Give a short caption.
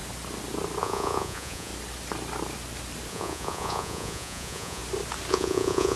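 Domestic tabby cat purring close by in uneven pulses.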